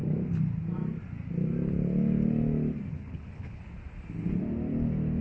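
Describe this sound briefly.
Motor vehicle engines passing on a street.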